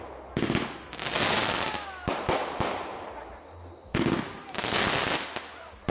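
Aerial fireworks bursting: sharp bangs about every two seconds, one of them a quick double, each followed by a crackling hiss of falling sparks that fades away.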